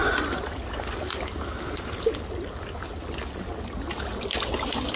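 Wading through shallow water and silt among bare branches: faint sloshing and trickling water, with a few sharp twig clicks, the loudest about four and a half seconds in.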